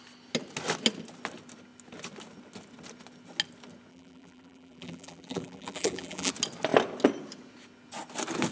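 Irregular metallic clinks and clatter of a spanner on a screw-type brake piston compressor tool pushing a caliper piston back, and of the tool being taken off and the brake caliper handled.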